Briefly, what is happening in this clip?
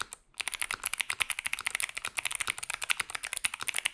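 Fast, continuous typing on a clicky mechanical keyboard: Kailh Box Navy and Cherry MX Blue switches in a Mr. Suit board packed with case foam, plate foam, PE foam and tape, giving a smooth, creamy click rather than a thock. The keystrokes run together densely, broken by a few short pauses.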